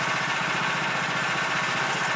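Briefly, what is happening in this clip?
Gas engine of a Woodland Mills portable bandsaw mill running steadily as its band blade saws through a large fir log.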